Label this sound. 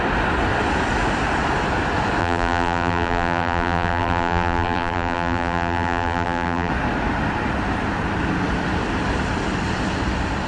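train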